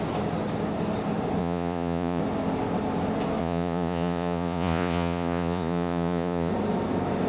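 Mercedes-Benz Citaro G C2 articulated bus engine idling steadily with the bus stationary, with a brief hiss about four and a half seconds in.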